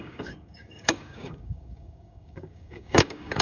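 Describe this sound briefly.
Metal clicks and clanks from a box truck's rear door latch handle being worked by hand. There are several sharp clicks.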